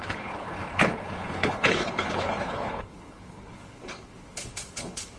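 Close handling noise: cloth rustling with a few soft knocks. About two and a half seconds in it cuts off suddenly, leaving a quieter room with a handful of light clicks.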